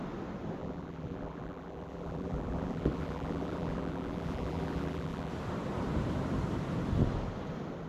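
Sea surf washing on a rocky shore, with wind buffeting the microphone. Two sharp knocks stand out, about a third of the way in and again near the end.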